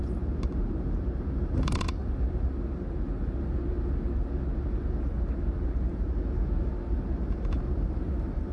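Steady low rumble of tyres and engine heard from inside a car's cabin while it drives at expressway speed. A short, sharp hissing crackle comes about one and a half seconds in.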